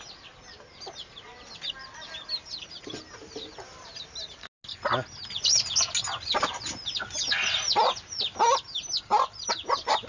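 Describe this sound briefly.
Domestic chickens clucking and peeping.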